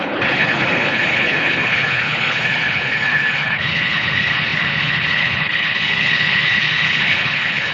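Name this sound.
jet aircraft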